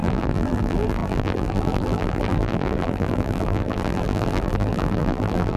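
Wind buffeting the microphone on a small wooden boat under way through choppy sea, over the boat's engine running and water splashing along the hull. The noise is steady throughout.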